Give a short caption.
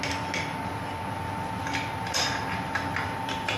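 Irregular metal clinks and scrapes of an adjustable wrench and steel nuts on the flange bolts of a rubber pipe expansion joint, as the nuts are run down to take up the slack before tightening. A steady high hum runs underneath.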